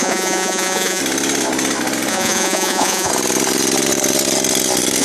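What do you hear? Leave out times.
Two-stroke UDT gasoline chainsaw running.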